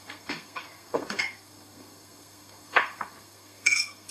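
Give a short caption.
Kitchen utensils clinking and knocking against a glass mixing bowl and a stainless steel pot.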